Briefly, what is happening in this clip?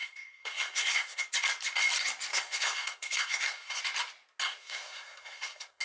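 Quick hand strokes scraping and rubbing the flanged bronze base of a South Coast No. 5 winch, removing old white residue, in short runs broken by brief pauses.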